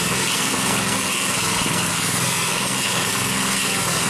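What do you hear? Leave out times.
Small engine of a portable cement mixer running steadily, turning the drum with a load of concrete mix.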